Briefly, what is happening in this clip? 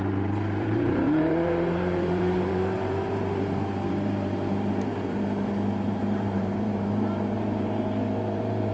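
Motorboat engine running under way.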